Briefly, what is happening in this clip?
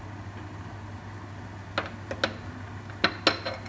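Wooden spatula knocking and scraping against a nonstick wok while rice is stir-fried. There is one knock early on.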